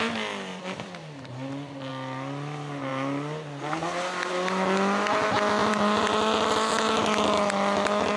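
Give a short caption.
Rally car engines driven hard at close range: a Peugeot 205 rally hatchback revving high, the pitch climbing and dropping with each gear change and lift.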